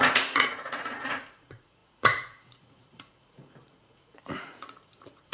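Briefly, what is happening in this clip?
A Mugen CF-48 centre cap being pushed into and worked back out of the alloy wheel's centre bore by hand: scattered clicks and knocks with a few longer scraping, rattling stretches.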